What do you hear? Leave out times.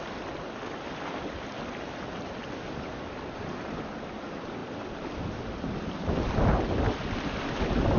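Rushing river rapids, a steady loud wash of whitewater.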